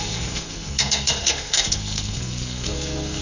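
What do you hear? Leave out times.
Mackerel fillets frying skin-side down in hot olive oil, sizzling steadily as the skin crisps and the fish gives off its fat.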